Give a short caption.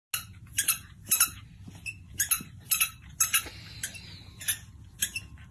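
A puppy playing with a tennis ball.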